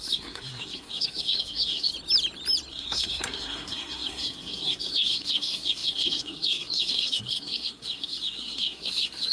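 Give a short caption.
Many newly hatched chicks peeping together in a dense, unbroken run of short, high, overlapping peeps.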